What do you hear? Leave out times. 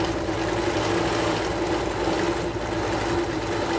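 Sewing machine running for free-hand machine embroidery, stitching steadily in two long runs.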